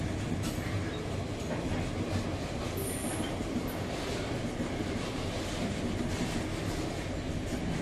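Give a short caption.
Freight train wagons rolling past close by: a steady rumble and clatter of steel wheels on the rails.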